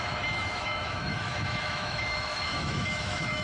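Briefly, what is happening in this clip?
Union Pacific 844, a 4-8-4 steam locomotive, working its train along the line.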